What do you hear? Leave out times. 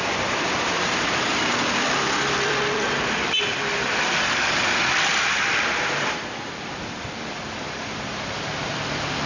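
A procession of tractors driving past one after another, their diesel engines running loudly and the engine note changing as each one passes.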